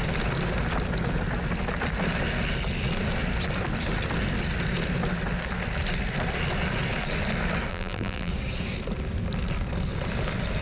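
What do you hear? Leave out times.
Wind buffeting the microphone.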